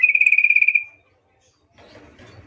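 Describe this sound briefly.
Caged yellow-vented bulbul (trucukan) calling.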